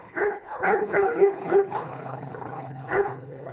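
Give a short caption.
A dog guarding a bone growls as a hand is on her: a low, steady growl with louder snarls over it. This is a warning that she will bite to keep the bone.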